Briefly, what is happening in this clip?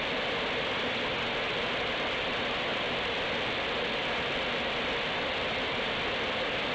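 Maize flour mill machinery running: a loud, steady, unbroken noise that does not change.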